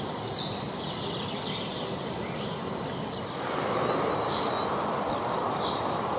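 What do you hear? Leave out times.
Outdoor field ambience: scattered short bird chirps and calls over a steady background noise.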